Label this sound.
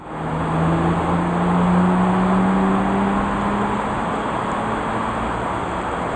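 ambient noise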